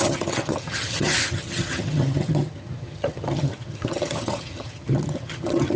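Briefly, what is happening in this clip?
A hand squeezing and crumbling powder-covered chalk, the lemon Comet, baking soda and oxy cleaner crunching and crackling between the fingers and sifting down.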